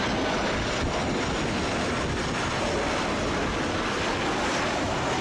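Twin-engine jet airliner's engines running close by at the runway: a loud, steady rush of jet noise.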